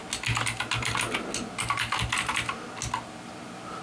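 Typing on a computer keyboard: a fast, uneven run of key clicks that stops about three seconds in.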